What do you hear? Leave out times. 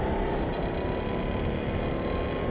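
Go-kart engine running hard, heard from the driver's seat.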